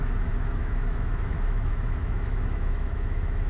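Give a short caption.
VW bus's air-cooled flat-four engine on freshly synchronized dual Weber 48 IDA carburetors, heard from inside the cabin while driving.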